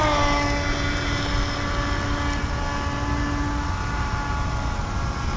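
Skywalker 1880 FPV plane's SunnySky 2820 brushless electric motor and 12x6 propeller running at climb power just after takeoff: a steady pitched whine with overtones that slowly fades and dips slightly in pitch.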